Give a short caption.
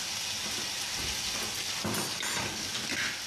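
Coiled sausage sizzling in a metal frying pan: a steady frying hiss with a few sharp pops scattered through it.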